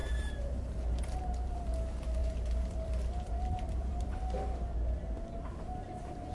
Düsseldorf, airport, luggage transportation belt - düsseldorf, airport, luggage transportation belt
in the arrival zone, a luggage transportation belt - microphoned closely - in the background passengers talking
soundmap nrw - social ambiences and topographic field recordings